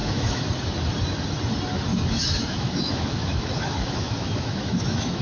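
Freight train cars rolling past, a steady rumble of steel wheels on the rails, with a faint brief high-pitched squeal about two seconds in.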